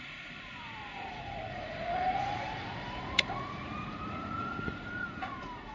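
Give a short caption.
A siren wailing.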